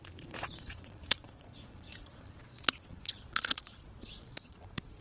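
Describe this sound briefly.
Close-miked eating of blue swimming crab: crisp cracks and crunches of shell and meat being bitten and chewed.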